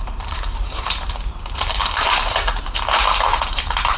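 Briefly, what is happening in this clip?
Clear plastic packaging sleeve being pulled open and handled, crinkling and crackling.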